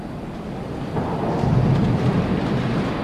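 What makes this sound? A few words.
congregation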